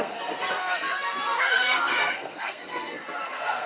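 Several voices shouting and calling at once across a rugby pitch, players calling out during play, loudest about two seconds in.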